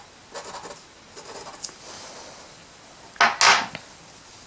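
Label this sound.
crayon on paper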